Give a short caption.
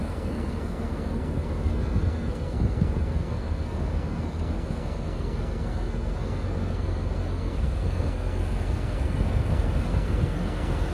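John Deere 748L grapple skidder's diesel engine idling steadily.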